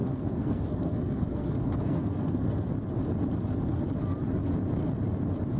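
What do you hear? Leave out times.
Steady low rumble inside the cabin of a Boeing 777-300 taxiing: engine hum and airframe noise heard from a window seat.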